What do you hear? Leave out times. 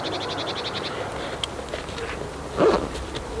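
Outdoor ambience.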